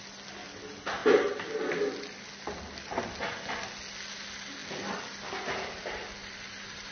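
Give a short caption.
Egg omelette with onion and tomato sizzling in oil in a non-stick frying pan.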